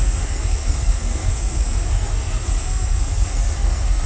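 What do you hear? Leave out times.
Insects chirring with a steady high-pitched trill, over a low, steady rumble.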